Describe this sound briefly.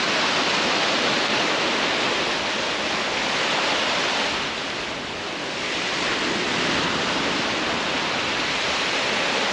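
Sea surf breaking on a beach.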